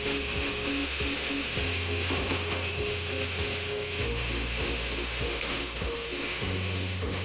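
Shredded young papaya sizzling in hot oil in a pan as it is stirred and tossed with a metal ladle, with scattered scrapes and clicks of the ladle against the pan.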